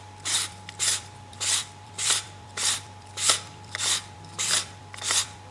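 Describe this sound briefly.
The threaded back section of an MHS lightsaber hilt being unscrewed by hand.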